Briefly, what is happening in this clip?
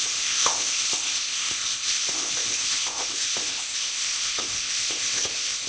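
Diced chayote sizzling steadily as it fries in oil in a metal kadai, salted so it softens.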